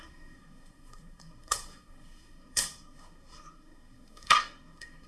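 Hard plastic card holders clacking as they are handled and set down: three sharp clicks, the loudest about three-quarters of the way through, with faint rustling between.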